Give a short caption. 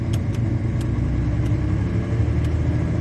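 Volvo EC460BLC excavator's diesel engine, heard from inside the cab, running with a steady low hum.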